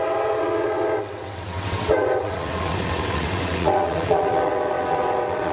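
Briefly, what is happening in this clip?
Diesel freight locomotive sounding its horn for a road crossing in a series of long blasts with one shorter one, over the steady low rumble of its engine. Hopper cars roll past with wheel noise on the rails.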